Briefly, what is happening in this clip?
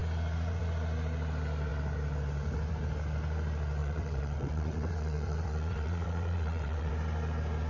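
Komatsu bulldozer's diesel engine running steadily.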